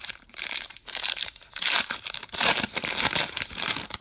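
Foil wrapper of a 2020 Topps Star Wars The Rise of Skywalker trading-card pack being torn open and crinkled as the cards are pulled out, in a series of rustling tears, loudest about two and a half seconds in.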